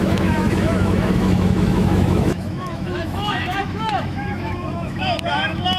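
Dodge Charger V8 running loudly and steadily close by. About two and a half seconds in it cuts abruptly to a quieter mix of crowd voices over engines idling in the distance.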